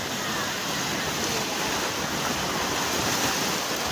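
Steady rushing noise with no break, with a few faint short chirps over it.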